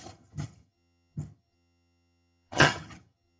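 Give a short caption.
A cardboard blaster box of football cards being handled in gloved hands: several dull thunks as it is knocked and set down on the table, with a run of cardboard scraping and rustling between them.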